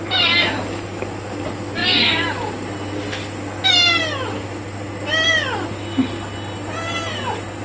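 A cat meowing five times, about one and a half seconds apart, each meow rising then falling away: it is begging for its milk.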